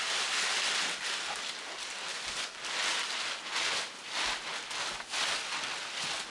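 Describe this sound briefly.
Rough, crackly rustling and handling noise from things being gathered up off the floor close to the microphone. It starts suddenly and keeps going, rising and falling with many sharp crackles.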